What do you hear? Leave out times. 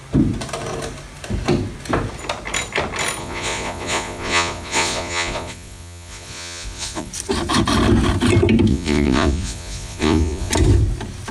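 A hand ratchet clicking in short, quick runs, between knocks and clinks of metal parts and tools being handled at a car's wheel hub.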